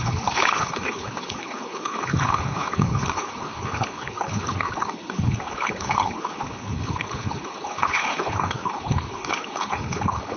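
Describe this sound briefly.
Gurgling, sloshing water, with irregular low thuds throughout.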